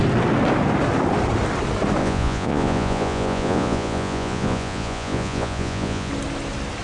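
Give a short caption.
Rain falling steadily.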